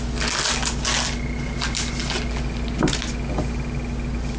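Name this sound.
card pack wrapper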